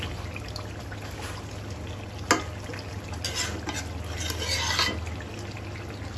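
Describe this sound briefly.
A long metal spatula stirring and scraping a thick curry in a metal karahi.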